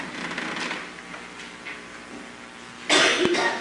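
A person coughs sharply about three seconds in, in a quiet room with a faint steady hum; softer noise, like breathing or a small movement, comes in the first second.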